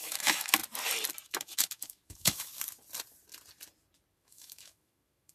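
A pack of craft foam sheets crinkling and rustling as it is handled and turned over, in a quick irregular series of rustles that stops about three and a half seconds in.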